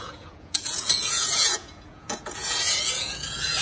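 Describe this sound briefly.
Steel jungle-knife blade being honed on a wet sharpening stone held in a bench vise: quick, even back-and-forth scraping strokes.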